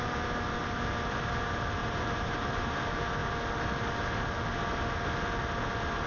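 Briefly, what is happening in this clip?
Electric motor and propeller of a 900 mm Popwing flying wing droning over a steady rush of wind noise.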